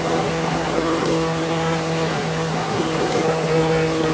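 A steady low hum with a few held tones and a noisy hiss above it; no gunshots.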